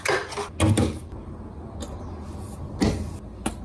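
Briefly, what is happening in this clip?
Small cardboard box and cable packaging being opened and handled.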